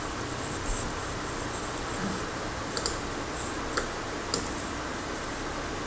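A few faint, sharp computer mouse clicks over near-silent room tone: one about a second in, a quick pair about three seconds in, then two more a second or so later.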